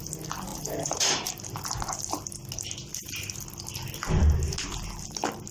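Spatula stirring a thick, wet batter of yogurt, oil, eggs and flour in a glass bowl: irregular squelching strokes and small clicks against the glass, with a louder low thump about four seconds in.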